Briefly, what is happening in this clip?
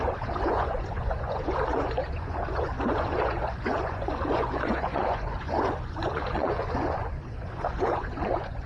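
Small waves lapping and splashing against the lake shore, an irregular run of soft splashes over a low steady rumble.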